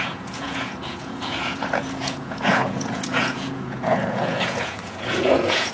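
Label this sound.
dog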